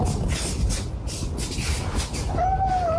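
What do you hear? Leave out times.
A calico cat meows.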